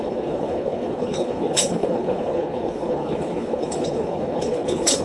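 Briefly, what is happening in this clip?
Steel guillotine-tool parts and fuller dies clinking against each other and the steel block as they are set in place by hand: a handful of light metal clinks.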